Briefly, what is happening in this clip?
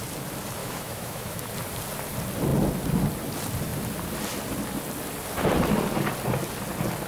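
Heavy rain pouring down steadily.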